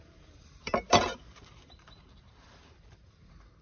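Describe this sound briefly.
Hands handling a halved bacon cheeseburger on a wooden cutting board.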